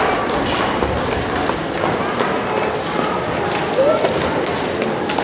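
Children's dance shoes clicking on a wooden stage as they walk and run into place, many quick irregular taps, with audience chatter underneath.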